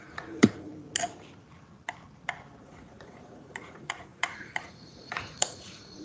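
About a dozen irregular, sharp clicks and taps from working a computer, with one louder knock about half a second in and a faint high steady tone in the second half.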